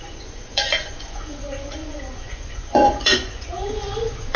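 Steel utensils and stainless-steel pots clinking in a kitchen: a few sharp metallic clinks, the loudest about three seconds in.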